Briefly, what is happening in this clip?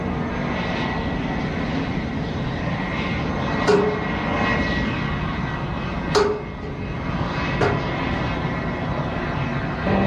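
Business jets' turbofan engines running on the runway, a steady jet roar.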